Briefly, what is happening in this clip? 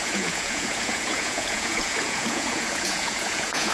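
Stream water flowing steadily.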